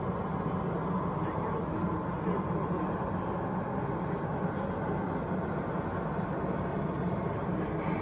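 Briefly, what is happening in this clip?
Model railway diesel shunting locomotive running steadily along the layout with a train of freight wagons.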